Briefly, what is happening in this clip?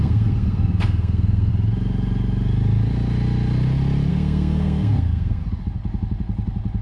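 Jawa 42 Bobber's 334 cc single-cylinder engine running through its exhaust.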